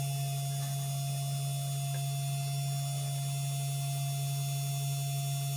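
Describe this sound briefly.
Mini CNC 3018 Pro running an engraving job: its DC spindle motor hums at a steady, unchanging pitch while the bit carves lettering into soft modelling clay.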